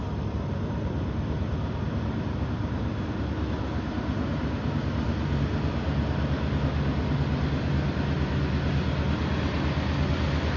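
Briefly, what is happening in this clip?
Diesel freight locomotives working hard uphill: a lashup of two GE AC4400CWs and an EMD SD40-2 under heavy throttle, a steady engine drone that grows louder as the train approaches.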